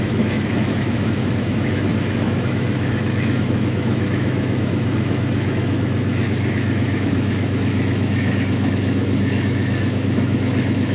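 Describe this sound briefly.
Passenger train heard from a carriage as it gathers speed: the 2200 hp General Electric diesel-electric locomotive's engine drones steadily in a low register, over the rumble of the wheels on the track.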